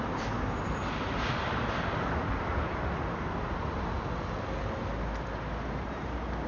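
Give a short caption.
City street traffic.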